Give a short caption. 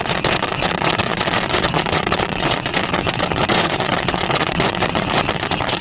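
Massed fireworks barrage: many ground-launched fountains and comets firing at once, with crackling stars, blending into one steady wall of noise dotted with countless small cracks and pops.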